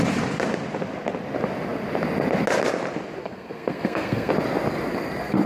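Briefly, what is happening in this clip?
Aerial fireworks going off: sharp bangs of bursting shells at irregular intervals.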